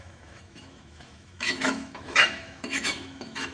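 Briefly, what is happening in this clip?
A spoon clinking and scraping against a black iron kadai while stirring thick fish pickle, in two bursts.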